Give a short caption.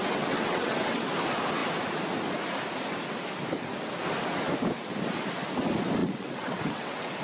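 Cyclone-force wind and heavy rain, loud and continuous, buffeting the microphone.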